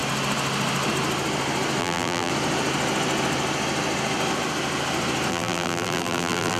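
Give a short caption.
Helicopter in flight heard from inside its cabin: the engine and rotor make a steady, even drone with a low hum beneath it.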